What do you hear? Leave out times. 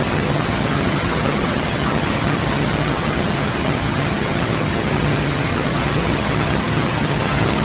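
Waterfall close by: a loud, steady rush of falling water, an even hiss with no breaks, loud enough to drown out a voice.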